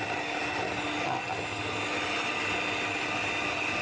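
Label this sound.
hand mixer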